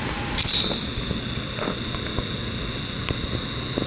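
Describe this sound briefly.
Seagull Lighting Main Street ceiling fan running: a steady low motor hum and air rush, with a few faint clicks.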